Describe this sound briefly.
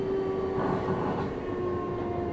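JR Hokkaido 733 series electric train heard from inside a car while running.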